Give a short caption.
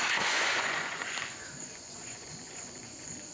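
Firework rocket strapped to a toy truck igniting: a few sharp crackles from the fuse.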